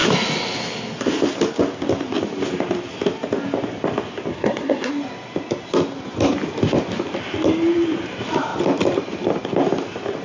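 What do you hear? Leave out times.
Stubby screwdriver tightening a luggage handle's mounting screws from inside the suitcase: irregular small clicks and taps of the tool on the screws and metal bracket.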